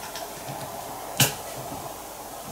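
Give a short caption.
Plastic K'nex rods and connectors clicking as they are handled and snapped together.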